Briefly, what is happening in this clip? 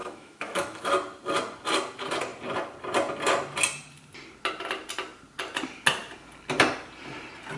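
Screws being backed out of a steel computer chassis with a hand screwdriver: a run of irregular clicks and scraping rubs of the bit and screws against the metal.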